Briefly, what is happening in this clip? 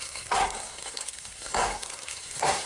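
A car tyre rolling over brittle items and crushing them.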